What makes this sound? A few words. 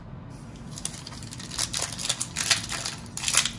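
plastic sleeve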